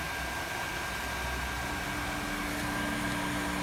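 Electric heat gun running steadily, its fan blowing hot air onto heat-shrink tubing over the motor's lead wires, with a steady whine from its fan motor.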